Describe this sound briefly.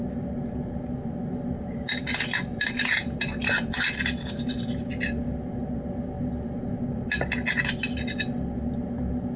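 Metal spoon clinking and scraping against a ceramic dish while scooping wet cat food.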